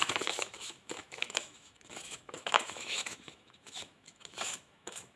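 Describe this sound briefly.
A small paper pattern piece being folded and creased between the fingers: irregular paper rustling and crinkling in short spurts, with scattered crisp crackles.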